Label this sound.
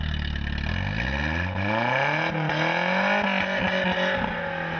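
truck engine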